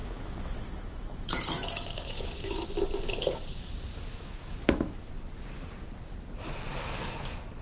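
Liquid pouring into a drinking glass for about two seconds, then a single sharp knock about four and a half seconds in, and a softer, shorter stretch of noise near the end.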